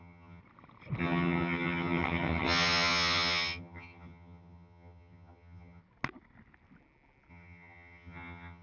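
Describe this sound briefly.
Scuba diver's regulator underwater.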